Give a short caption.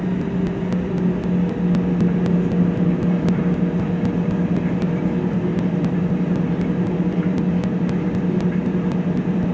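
Airbus A320's jet engines running at taxi power, heard from inside the cabin over the wing: a steady low drone.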